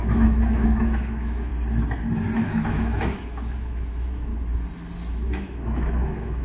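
Doosan wheeled excavator's diesel engine running steadily as its bucket works a pile of demolition rubble, with a few brief clatters of broken concrete and debris.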